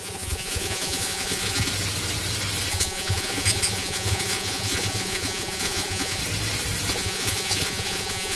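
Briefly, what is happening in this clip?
Food frying in oil in an electric hot pot, a steady sizzle.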